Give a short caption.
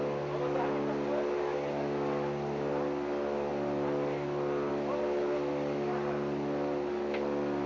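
Helicopter engine and rotor drone heard inside the cabin.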